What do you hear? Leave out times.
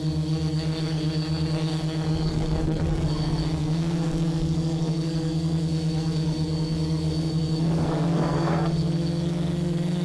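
Three Emax XA2212 980 kV brushless motors and propellers of a home-built tricopter running steadily at climb-out throttle, a loud steady hum heard close-up through the camera mounted on the frame.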